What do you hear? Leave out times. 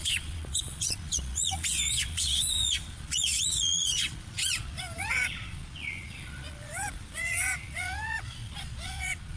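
Young macaque monkeys calling.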